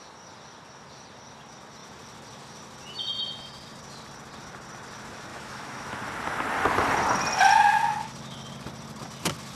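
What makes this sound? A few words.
car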